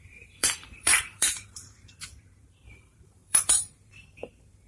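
Metal spoon clinking against a small glass bowl as ghee is scraped out of it: three sharp clinks in the first second and a half, then two close together near the end.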